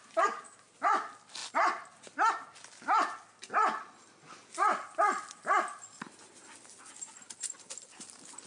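German shepherd barking in play, about ten loud barks roughly two every second-and-a-half, stopping about five and a half seconds in.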